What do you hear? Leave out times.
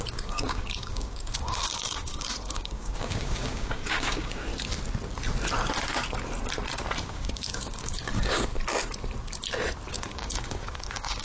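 Boiled crayfish shells being cracked and peeled apart by hand close to the microphone: irregular sharp cracks and wet snaps. Biting and chewing are mixed in.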